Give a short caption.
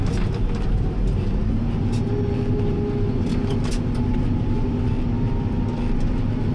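Heavy farm machinery engine running steadily under load.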